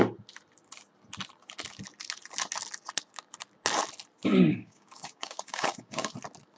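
Gold foil wrapper of a trading-card pack crinkling and tearing as it is pulled open, mixed with many small clicks and scrapes of a cardboard card box being handled.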